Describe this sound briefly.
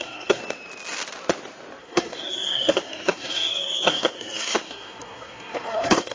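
Aerial fireworks.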